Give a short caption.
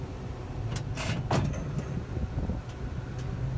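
Ford F-350 pickup's engine running steadily at low speed as the truck creeps forward onto the snowplow mount.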